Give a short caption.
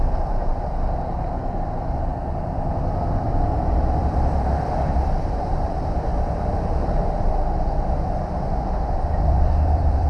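Heavy truck's diesel engine and road noise heard inside the cab while driving slowly, a low drone that swells and eases several times as the truck pulls and slows.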